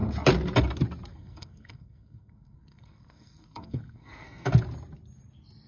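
Knocks and clatter of a largemouth bass being handled in a landing net inside a boat, busiest in the first second, with two more knocks about four and five seconds in.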